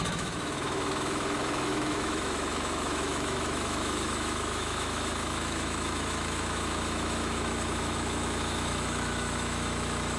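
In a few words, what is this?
engine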